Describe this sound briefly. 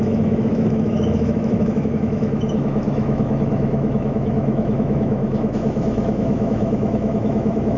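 Neoplan N 4416 Centroliner city bus heard from inside while driving: its engine hums at a steady, nearly constant pitch under the tyre and road noise.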